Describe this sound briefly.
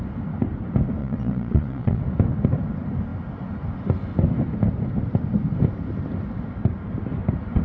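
Aerial fireworks bursting: a rapid, irregular run of bangs over a steady low rumble.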